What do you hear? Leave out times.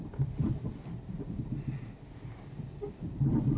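Inside a car creeping along at low speed while towing a trailer: steady low engine and road noise from the cabin.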